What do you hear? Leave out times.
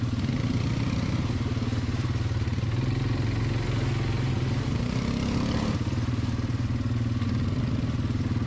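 ATV engine running under a varying throttle, its pitch swelling and easing several times.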